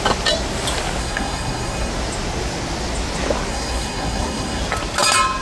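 A stainless-steel camping pot clinking and briefly ringing against its metal hanging hook about four and a half seconds in, after a few light clicks near the start, over a steady background rush.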